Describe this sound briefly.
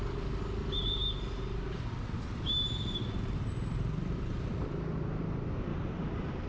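Motorcycle engine running, with road and traffic noise while riding through city streets.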